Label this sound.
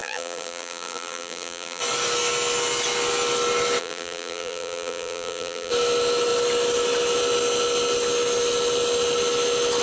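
air compressor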